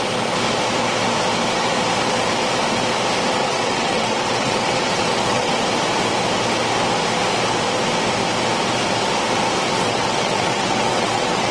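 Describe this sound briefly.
Cessna 210's piston engine and propeller in flight, heard inside the cabin as a steady drone with an even rush of air noise and a few steady hum tones.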